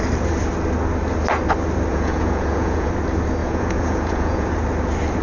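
Steady low hum of background noise, with one sharp click about one and a half seconds in.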